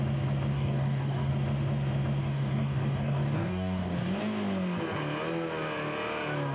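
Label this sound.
car engine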